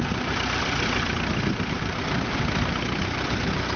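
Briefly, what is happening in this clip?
Fordson Model N tractor's four-cylinder engine running steadily as it pulls a two-furrow plough.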